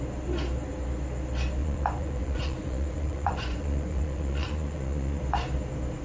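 Four short, faint clicks about two seconds apart, with a few softer ticks between them: a smartphone's touch sounds as its screen is tapped through app menus, over a low steady hum.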